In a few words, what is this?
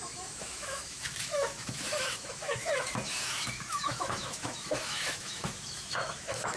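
knife chopping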